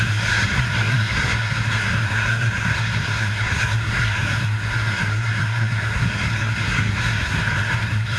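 Snowmobile engine running steadily at speed, heard from on board the sled as one even drone.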